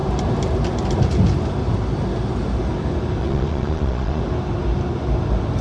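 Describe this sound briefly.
Steady road drone inside a truck cab at highway speed: engine hum and tyre noise, with two brief bumps along the way.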